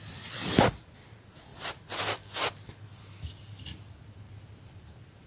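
Pencil shading on drawing paper: one longer scratching stroke that grows louder, then four short quick strokes about one and a half to two and a half seconds in.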